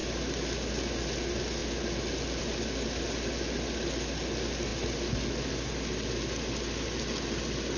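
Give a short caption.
A mass of mealworms crawling over one another in grain, giving a steady, even rustling hiss.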